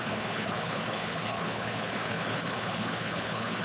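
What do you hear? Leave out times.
Caterpillar D5G LGP crawler dozer's diesel engine running steadily as the machine spreads a layer of gravel drainage rock with its blade.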